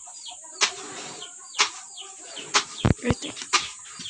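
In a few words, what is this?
mortar and pestle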